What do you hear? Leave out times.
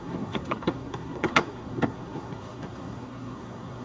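Irregular metal clicks and clinks of a hand ratchet wrench and 1/4-20 bolts with lock washers being run down into a drawer module's feet, with a steady low hum underneath.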